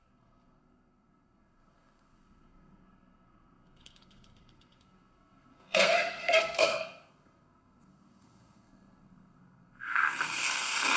Sound effects > Objects / House appliances
Serving Strawberries and Whipped Cream and Eating from the Cup 1
Someone fills a dessert cup with strawberries, then tops it off with whipped cream from a can and then proceeds to eat straight from the cup, making animalistic noises.
Cream, Eating, Gastronomy, Whipped